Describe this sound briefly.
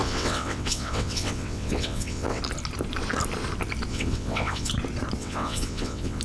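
Soft, close-miked chewing and wet mouth sounds of a person eating self-heating hot pot food with chopsticks, with many small sticky clicks scattered throughout.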